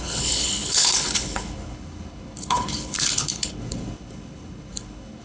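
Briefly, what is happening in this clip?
Scattered sharp clicks and scrapes of a utility-knife blade prying apart a SATA SSD's casing.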